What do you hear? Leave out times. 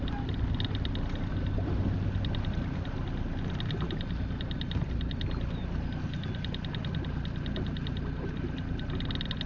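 Outboard motor running steadily at slow trolling speed, a low even drone.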